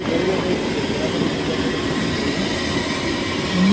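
Steady background hubbub of an indoor market, with faint distant voices in the murmur.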